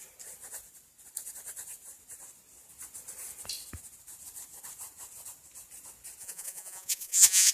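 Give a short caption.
Ballpoint pen scratching faintly across lined notebook paper in quick sketching and shading strokes. Four brief, louder hisses stand out among the strokes.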